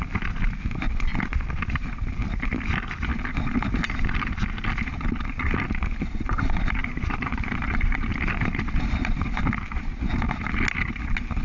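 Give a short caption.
Mountain bike rolling fast down a dirt singletrack: a steady rumbling noise of the ride, broken by frequent sharp clicks and rattles as the bike jolts over bumps and roots.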